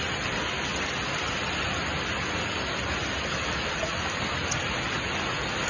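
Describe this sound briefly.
Rainwater streaming down a handmade copper rain chain of wire links and sheet-copper leaves: a steady splashing trickle over the sound of falling rain.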